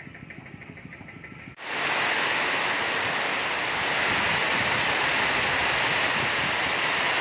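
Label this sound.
rain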